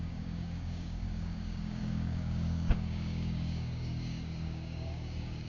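A motor running steadily with a low hum, and a single sharp click a little past halfway.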